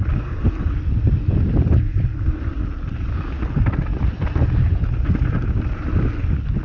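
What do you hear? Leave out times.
Wind buffeting the microphone: a loud, uneven rumbling that rises and falls throughout.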